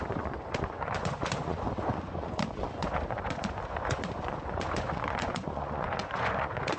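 Kerala temple-festival fireworks (vedikettu) going off in a dense, unbroken barrage: sharp cracks several times a second over a continuous low rumble of booms.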